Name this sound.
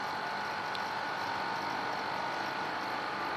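traffic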